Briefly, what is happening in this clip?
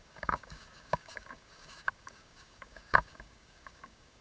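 Handling noise from a camera mounted on a hunting gun: scattered small clicks and rubbing as the gun is held and swung slowly.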